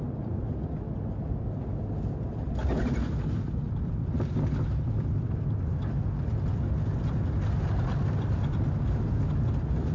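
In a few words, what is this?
airliner cabin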